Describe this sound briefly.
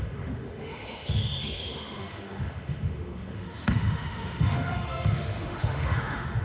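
Indoor volleyball play on a hardwood gym court: repeated dull thuds of the ball and players' feet.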